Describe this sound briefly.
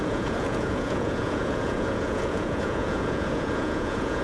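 Steady engine and road noise of a vehicle driving along a road, unchanging throughout.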